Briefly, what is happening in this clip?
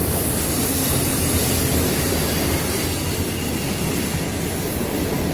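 Freight train cars rolling past on steel rails: a steady, loud rumble of wheels and cars.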